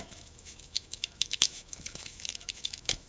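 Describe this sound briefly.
Cardboard being cut and torn by hand.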